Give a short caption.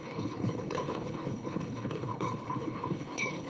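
A metal spoon stirs matcha powder and hot water in a cut-glass bowl, scraping and tapping against the glass.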